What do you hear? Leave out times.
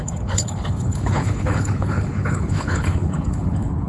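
A dog panting close to the microphone, with scattered light crunches of footsteps on dry dirt and twigs over a steady low hum.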